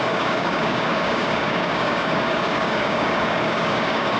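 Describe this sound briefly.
1941 Axelson 14x30 engine lathe running at about 628 rpm while taking a light turning cut, 7 thousandths deep, on a low-carbon steel bar. It gives a steady machine noise with a faint constant hum.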